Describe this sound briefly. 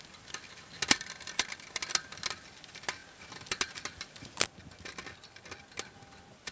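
Metal wire shelf clinking and rattling against a metal cabinet frame and angle brackets as it is worked into place: a string of light clicks and taps.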